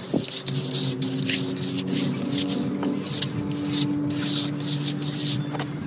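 Steel trowel sweeping over a wet cement floor screed, a repeated rasping scrape with each stroke, over a steady low hum. The sound cuts off abruptly just before the end.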